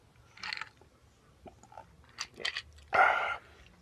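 A man drinking from a glass of iced cocktail: soft sipping and mouth sounds with a few small clicks, and a louder, noisy burst a little past three seconds in.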